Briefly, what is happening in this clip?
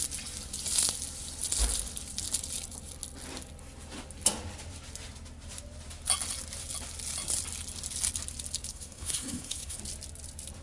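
A shiny metallic foil gift bow crinkling and crackling in irregular sharp bursts as a cat bites and chews at it.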